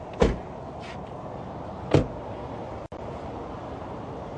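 Two sharp clunks from the 2016 Kia Rio's body latches, as the car is opened up to get at the engine bay, about two seconds apart, the second louder.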